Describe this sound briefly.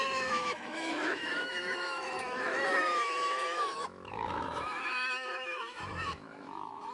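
Domestic pigs grunting and squealing almost without a break.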